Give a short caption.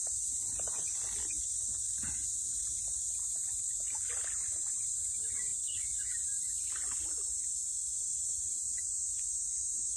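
A steady high-pitched insect drone, typical of a cicada chorus, over a low rumble, with brief soft rustles of plants.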